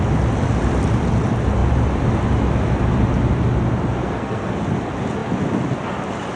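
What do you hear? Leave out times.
The Santa Maria replica galleon sightseeing boat motoring past.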